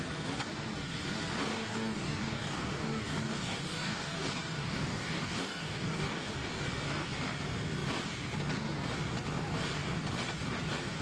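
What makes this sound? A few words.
motocross bikes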